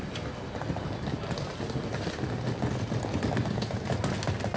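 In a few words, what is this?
camera shutter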